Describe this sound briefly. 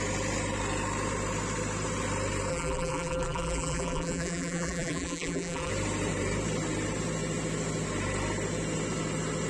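JCB 3DX backhoe loader's diesel engine running steadily close by, its note and load shifting a few times as the backhoe arm works.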